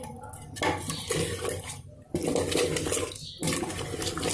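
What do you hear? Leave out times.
Wooden spoon stirring chicken and cream gravy in an earthenware handi, knocking and scraping against the clay sides in irregular strokes.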